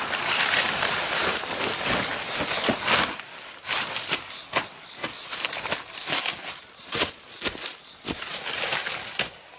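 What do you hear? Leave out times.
Leaves and undergrowth rustling and stems snapping as banana plants are cut and handled, with scattered sharp knocks and chops from a machete.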